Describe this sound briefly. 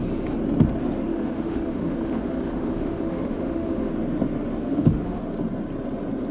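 Steady road and rain noise inside a moving car.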